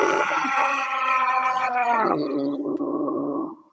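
People yelling and growling in deliberate rage, some into towels held over their mouths. A long, held cry drops in pitch about two seconds in and gives way to a lower growl, which stops just before the end.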